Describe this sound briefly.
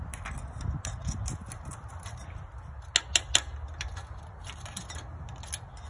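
Light metallic clicks and clinks of sickle-bar knife sections and hand tools being handled while blades are changed.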